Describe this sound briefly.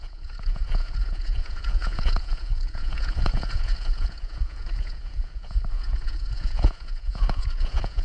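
Wind buffeting the microphone of a camera riding a downhill mountain bike at race speed, with a constant rumble and irregular rattles and knocks as the bike pounds over rocks and roots.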